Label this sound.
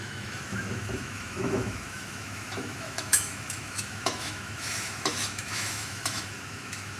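spoon on wok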